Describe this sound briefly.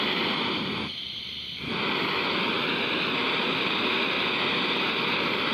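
Butane kitchen blow torch on a gas canister.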